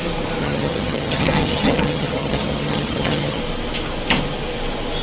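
Metal frying spider knocking and scraping on a stainless-steel counter as fried chips are tipped out of it: a handful of sharp clicks and knocks, the loudest about a second in, over a steady background hum.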